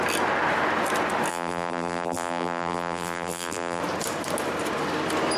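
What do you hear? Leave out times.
Hand ratchet and socket working a rusted 10 mm fastener loose on a starter wire: irregular ratchet clicks and metal scraping over a steady background hiss.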